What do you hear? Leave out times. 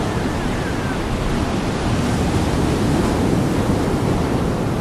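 Small ocean waves breaking and washing up on a sandy beach, a steady rushing that slowly swells and eases, with wind on the microphone.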